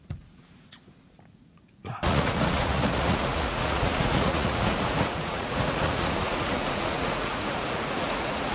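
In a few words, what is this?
rushing noise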